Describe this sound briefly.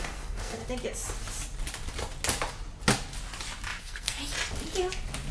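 Cardboard box being torn open by hand, its taped flaps ripping and rustling.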